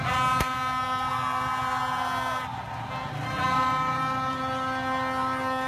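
A horn sounds long, steady blasts, breaking off briefly about two and a half seconds in, over street noise of vehicle engines and people shouting. A single sharp crack comes about half a second in.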